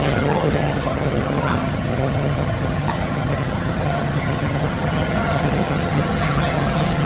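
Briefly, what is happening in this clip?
Steady low rumble of a river cruise boat's engine under way, with passengers chatting indistinctly in the background.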